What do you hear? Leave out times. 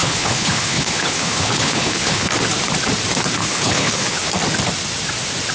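Steady hiss with a patter of small clicks and ticks.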